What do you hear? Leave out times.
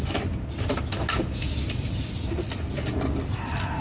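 Scattered light clicks, taps and rustles of hands working at the ground while gardening.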